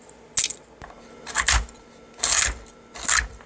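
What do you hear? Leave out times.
Pistachio shells clicking against each other and the wooden cutting board as they are handled.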